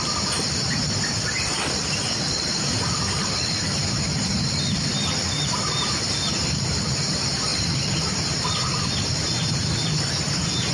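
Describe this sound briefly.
Steady, high insect drone of cicadas or crickets.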